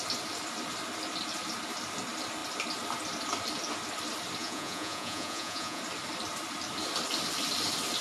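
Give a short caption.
Tempering of dried chillies, urad dal, mustard seeds, shallots and curry leaves sizzling in hot oil in a steel wok, a steady hiss, with a few sharp clicks and pops as it is stirred with a metal spatula.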